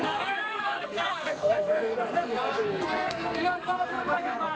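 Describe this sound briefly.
A crowd of men talking and calling out all at once, a continuous hubbub of overlapping voices.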